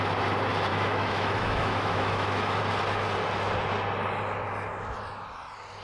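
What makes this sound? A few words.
tractor engine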